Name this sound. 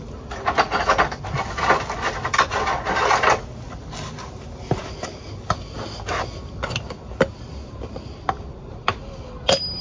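hammer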